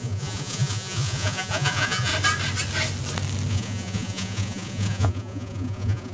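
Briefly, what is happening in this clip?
Lobster and oil sizzling on a hot steel teppanyaki griddle, swelling louder a few times.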